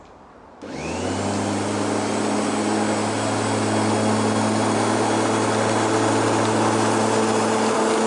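Bosch Rotak 34-13 corded electric lawnmower switched on about half a second in: the motor and blade spin up with a brief rising whine, then run with a steady hum that grows louder as the mower is pushed closer. Set on its highest cutting height, it is picking up almost no grass.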